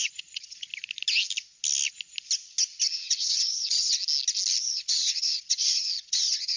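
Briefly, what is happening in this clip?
Edible-nest swiftlet calls played as a swiftlet-house lure track: dense, unbroken high-pitched chirping and twittering, with nothing in the low range.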